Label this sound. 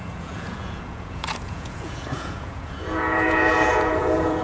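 train horn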